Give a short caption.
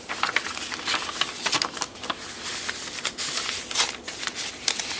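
Paper rustling and crinkling as hands slide a paper tag out of a journal page pocket and handle the pages.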